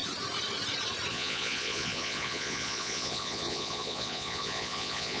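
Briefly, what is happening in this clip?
Band saw running steadily while a wooden block is fed through its blade, a constant whine with a hiss of the blade cutting the wood.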